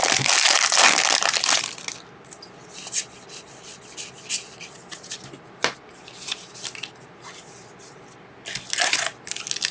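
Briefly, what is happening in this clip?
Foil trading card packs being torn open and crinkled by hand, in bursts.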